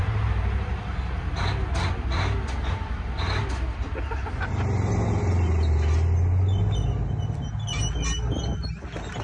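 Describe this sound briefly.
Large heavy-vehicle engine running with a deep, steady low drone, heard from inside the cab.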